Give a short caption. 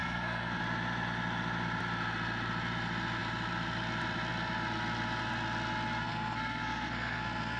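Schiltrac mountain transporter's engine running steadily as it drives across a steep slope.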